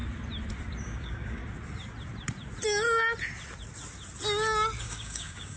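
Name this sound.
calls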